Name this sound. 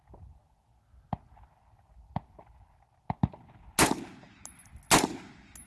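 rifle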